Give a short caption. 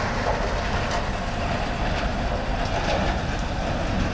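Steady, loud machinery noise from a recycling plant's crushing and conveyor line.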